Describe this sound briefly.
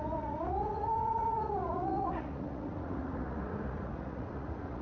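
Cats yowling in a fight, long wavering howls that rise and fall in pitch, one after another. These are the loud threat calls of a cat standoff.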